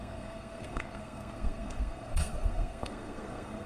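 Small clicks and rubbing as the rubber spark plug cap of a Honda Wave's engine is handled and pushed back onto the spark plug, with one sharp click about halfway through as it seats. A faint steady hum runs underneath.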